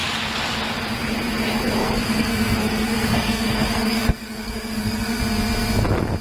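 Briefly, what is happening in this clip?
Multirotor camera drone hovering: a steady propeller and motor hum with several fixed pitched tones.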